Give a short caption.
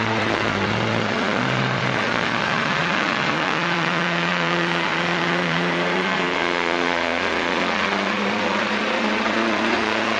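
S197 Ford Mustang engine under load on a chassis dynamometer, its revs climbing slowly and steadily through one long pull, with the hiss of the tires on the rollers.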